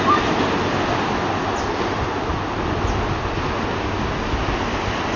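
Steady rushing outdoor noise of wind and distant sea, with a couple of short high chirps right at the start.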